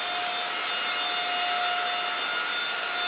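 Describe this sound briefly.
Alfawise AR182BLDC cordless stick vacuum running on carpet with its motorised power brush: a steady high motor whine over the rush of air.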